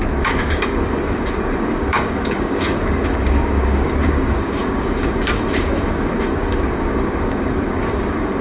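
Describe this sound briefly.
Steady low room hum with a few scattered light clicks and clinks.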